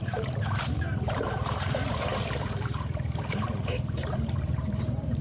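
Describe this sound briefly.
Pond water splashing and trickling as a cast net with its catch is hauled up and gathered by hand, with scattered sharp slaps and clicks.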